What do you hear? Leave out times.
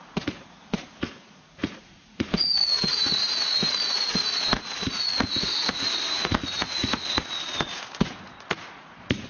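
Aerial fireworks going off: a rapid string of sharp bangs and pops over a steady crackling hiss.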